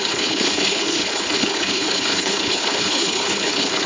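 Reefbot water tester's pump motor running with a steady hum and hiss. It is flushing RODI water through the cleaning chamber as part of the repeated needle-cleaning cycle.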